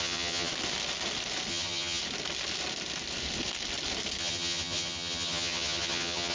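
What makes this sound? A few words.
rain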